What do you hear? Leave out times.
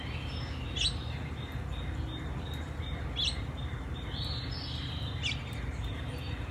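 Small birds chirping.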